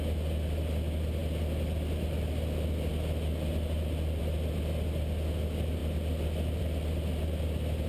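Cessna 152's four-cylinder Lycoming engine and propeller running steadily in flight, heard inside the cabin as an even, low drone.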